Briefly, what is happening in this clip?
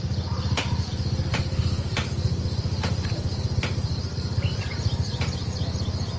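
Outdoor field ambience.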